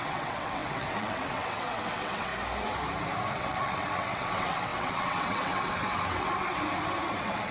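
Handheld hair dryer blowing steadily at a wig's front hairline under an elastic band, to dry and set the lace: an even rush of air with a faint high motor whine.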